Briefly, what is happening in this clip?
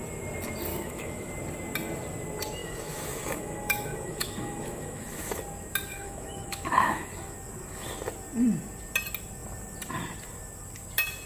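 Metal spoon and fork clinking and scraping against a ceramic plate while noodle soup is eaten, with mouth and slurping sounds.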